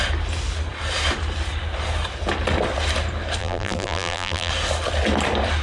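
Sponge scrubbing a ceramic bowl in a sink of soapy water: a steady wet rubbing, broken by a few sharp clinks of the bowl, the loudest a little before the end.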